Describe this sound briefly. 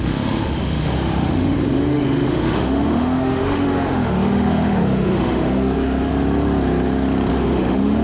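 2017 Can-Am Outlander XMR 1000 ATV's V-twin engine with a Big Gun exhaust, revving up and down several times as it pulls through mud.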